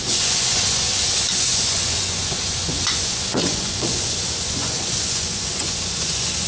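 Steak and shrimp sizzling on a grill grate over live coals: a steady searing hiss that swells about a third of a second in as the steaks are turned. A few sharp clicks of tongs on the grate.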